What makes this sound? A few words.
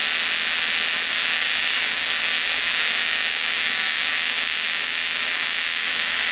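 welding arc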